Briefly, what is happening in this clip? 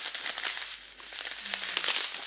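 Small plastic bags of round diamond-painting drills being handled and shuffled through.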